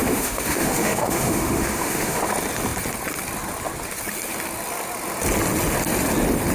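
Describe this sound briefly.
Hardtail mountain bike descending a dirt trail, heard from a camera mounted on the bike or rider: tyres rolling over loose dirt and rocks, the frame and parts rattling with sharp knocks over bumps, and wind rushing over the microphone.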